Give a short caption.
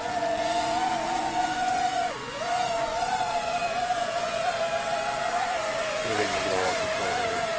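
Electric motors and propellers of a three-rotor VTOL tricopter drone whining in flight. The pitch wavers steadily as the throttle shifts.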